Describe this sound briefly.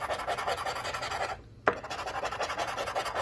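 A coin scraping the coating off a scratch-off lottery ticket in quick back-and-forth strokes.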